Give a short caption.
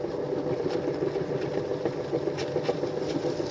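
Motor-driven meat grinder running steadily while grinding crunchy cookies, with crackling clicks from the cookie pieces breaking in the auger.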